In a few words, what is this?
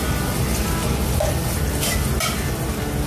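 frying onions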